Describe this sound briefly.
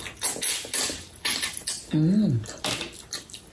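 Chopsticks and utensils clicking and clinking against ceramic bowls while people eat, irregular, with a few louder noisy bursts.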